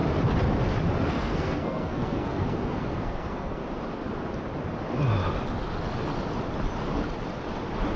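Sea surf washing and breaking over shore rocks, with wind buffeting the microphone.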